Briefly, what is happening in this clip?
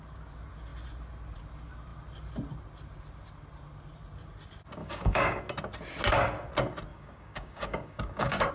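Potato being peeled with a metal vegetable peeler over a stainless steel sink: soft scraping broken by scattered clicks and knocks of the peeler on the steel.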